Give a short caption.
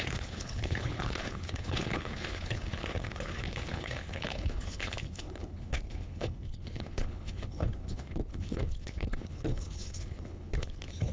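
A sun-dried chalk cylinder being squeezed and crushed by hand into lumps and powder: dense crunching with many sharp cracks and short pauses between squeezes.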